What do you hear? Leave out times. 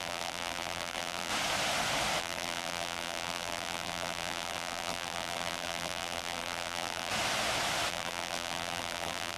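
Small waterfall: water spilling in several streams over a rock ledge and splashing into a shallow pool, a steady, even rush of falling water.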